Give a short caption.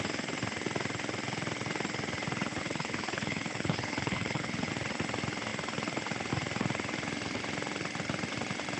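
Handheld electric jackhammer chiselling into concrete with continuous rapid hammering.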